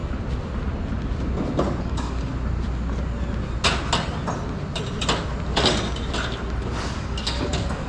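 Outdoor street ambience: a steady low rumble with scattered sharp clicks and knocks, which grow frequent from about three and a half seconds in.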